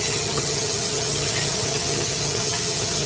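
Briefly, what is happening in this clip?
Hydraulic pump unit running steadily under load while the press works at high pressure: an even, loud hiss with a steady hum underneath.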